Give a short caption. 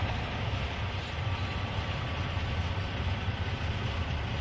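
Freight train's autorack cars rolling past on the rails: a loud, steady rumble of steel wheels on track, with a few faint high ringing tones.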